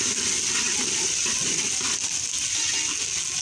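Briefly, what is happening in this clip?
Chopped onions sizzling steadily in hot ghee in an aluminium pot, stirred with a steel ladle.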